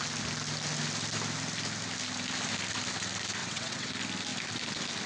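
Steady rain falling and pattering on surfaces, a dense patter of fine ticks. A low steady hum runs underneath and fades out about halfway through.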